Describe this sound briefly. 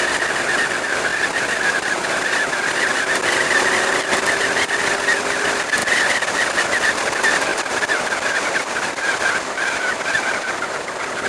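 Sport motorcycle's engine running at road speed under a rush of wind noise.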